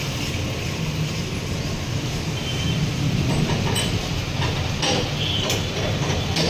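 Metal clanks from hands and tools working on the differential under a Mazda CX-5 as it is refitted. A few light clicks, then two sharp knocks about a second and a half apart, over a steady low workshop hum.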